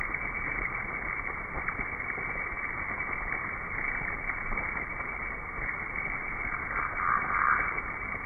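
A large swarm of Brazilian free-tailed bats streaming out of their cave: a dense, steady crackling chatter of calls and wingbeats, slowed down with the slow-motion footage so nothing is heard above a fairly low pitch. A louder flurry comes about seven seconds in.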